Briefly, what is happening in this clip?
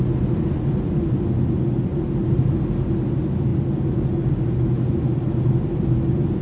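Aeroplane cabin interior in flight: a steady drone of engines and airflow, with a constant low hum running under it.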